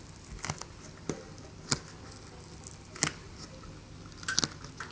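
Deflated tubular tyre being worked off a taped deep-section rim by hand: several short, sharp clicks and crackles as the tyre is pushed and starts to come away from the tape.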